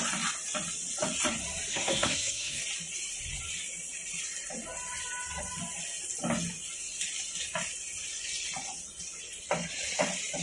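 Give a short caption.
A few soft knocks.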